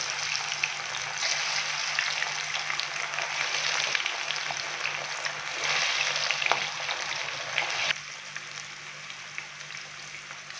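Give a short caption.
Coated chicken pieces going one at a time into well-heated oil in a frying pan and deep-frying with a dense sizzle. The sizzle swells each time more pieces go in.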